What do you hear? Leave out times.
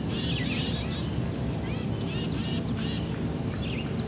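A steady high-pitched insect chorus, with scattered short chirps over it.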